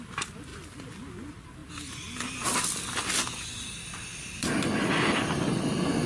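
Fire being lit in a camping fire pit of dry firewood. There are a few faint clicks and some hissing, then a sharp click about four and a half seconds in, followed by a steady rushing noise of flame.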